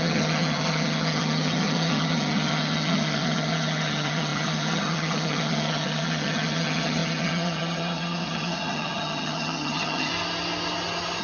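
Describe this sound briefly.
A multi-axis CNC router's spindle runs at steady speed, a constant hum with a hiss, as its long bit carves an EPS foam block.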